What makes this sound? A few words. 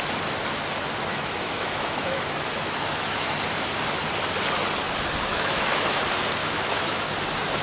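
wind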